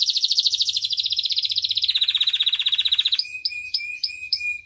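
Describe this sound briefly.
Domestic canary singing.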